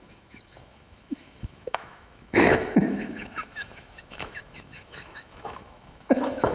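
A man's stifled, breathless laughter: faint squeaks and catches of breath, then two loud breathy bursts of laughter, one about two and a half seconds in and one near the end.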